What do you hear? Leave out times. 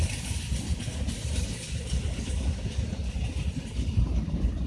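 Norfolk Southern freight cars rolling steadily past: a loud, continuous low rumble of steel wheels on rail with irregular clacks and knocks.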